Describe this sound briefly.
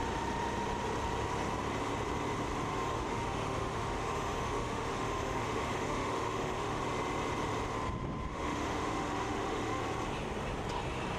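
270 cc four-stroke kart engine running hard while lapping, heard from the driver's seat over a steady rush of noise.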